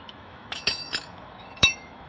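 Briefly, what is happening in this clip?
Steel combination wrenches clinking against each other and the pavement as they are picked up and laid together in a pile: a handful of separate clinks.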